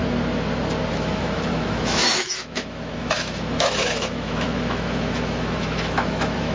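Steel screws and washers clinking and rustling in a plastic parts bag as a hand picks through it: scattered small clicks, with two louder bursts of jingling about two and three and a half seconds in, over a steady low hum.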